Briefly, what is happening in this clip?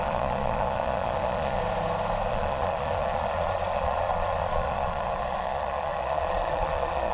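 Steady drone of a radio-controlled model aircraft's motor in flight, heard from a camera on board, with a low rumble beneath; its pitch wavers slightly now and then.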